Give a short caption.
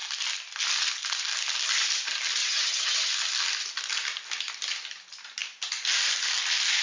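A wooden spoon clicks and knocks against a pan during stirring.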